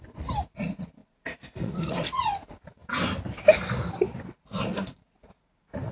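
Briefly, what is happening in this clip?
Dalmatian puppies about six weeks old, growling with short high yips in irregular bursts through the whole stretch.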